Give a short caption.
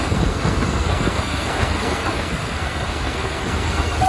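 Running noise of a train heard from on board: a steady loud rumble with the clatter of wheels over rail joints.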